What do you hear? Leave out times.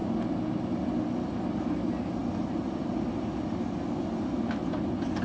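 Diesel engines of several JCB backhoe loaders running together under working load, a steady loud drone. A few short sharp clanks stand out over it.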